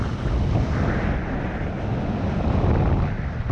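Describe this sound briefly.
Wind buffeting an action camera's microphone in gusts, over the rush and spray of water past the hulls of a Hobie 16 catamaran sailing fast on a reach.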